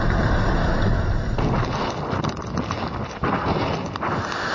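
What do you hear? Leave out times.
Storm wind buffeting the microphone with a heavy low rumble.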